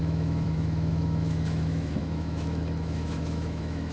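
Steady low electric hum of a preheating kitchen oven's motor, running without change; the oven is described as a bit noisy.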